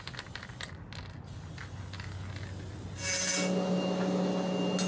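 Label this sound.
rotary tool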